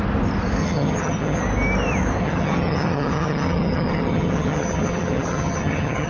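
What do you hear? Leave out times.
Steady outdoor street noise, mostly a low traffic rumble, with a few brief high chirps.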